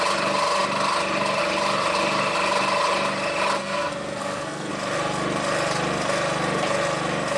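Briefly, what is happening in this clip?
Electric scroll saw running, its reciprocating blade cutting through MDF board: a steady tone with a fast, even chatter, getting louder and quieter as the board is fed through the cut.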